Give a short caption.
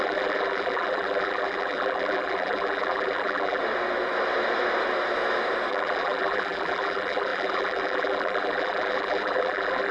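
CB radio receiver in rough band conditions: a steady rushing static.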